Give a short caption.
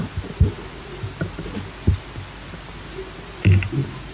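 Scattered clicks and knocks of feeding tongs handling a plastic enclosure.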